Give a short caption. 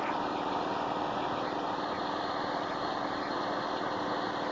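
Engine of a mobile dimension sawmill running steadily.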